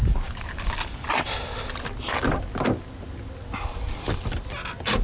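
A minivan door being opened and its locks worked: a series of sharp clicks and knocks from the handle, latch and door lock.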